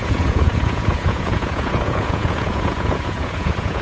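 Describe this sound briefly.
Motorboat engines running steadily at speed, under a loud hiss of rushing water and wind, with a faint steady whine over it.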